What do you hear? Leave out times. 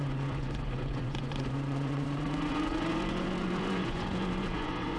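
Onboard sound of a motorcycle engine lapping a race track, its revs falling and rising with the throttle and gear changes through the corners, over constant wind rush.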